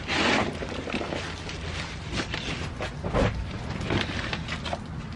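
Gloved hands rummaging in a cardboard box, pulling out cloth: rustling and a few knocks against the cardboard, with one louder thump about three seconds in.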